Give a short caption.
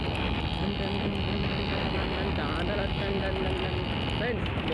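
Steady wind rush on the microphone and the drone of a small 50cc two-wheeler engine at cruising speed.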